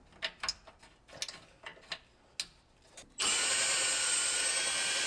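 A few light metal clicks and knocks as the track bar end is worked into its mount. About three seconds in, a handheld power tool starts suddenly and runs at a steady speed for about three seconds.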